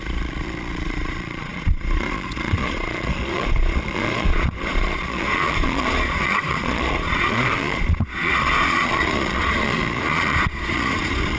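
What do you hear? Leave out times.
Dirt bike engine heard from on board while racing a motocross track, rising and falling in pitch as the throttle opens and closes. A few sharp knocks come from the bike hitting bumps and landing.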